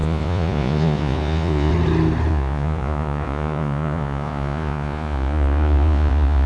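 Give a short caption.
Low diesel rumble of a Utah Railway GP38-3 locomotive approaching at a distance.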